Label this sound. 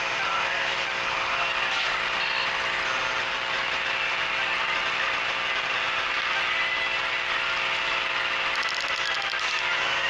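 hum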